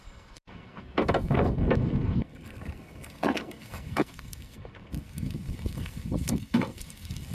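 Split firewood pieces knocking against each other as they are set by hand into a pickup bed: several sharp, hollow clunks. About half a second in, wind rushes loudly over the microphone for a moment.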